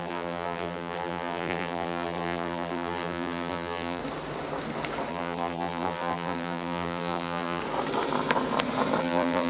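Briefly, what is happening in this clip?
OO gauge model trains running on the layout's track: the clicking and rattling of small wheels over rail joints.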